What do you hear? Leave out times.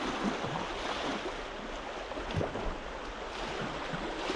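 Rushing water of a shallow river rapid running around a kayak's hull, steady throughout.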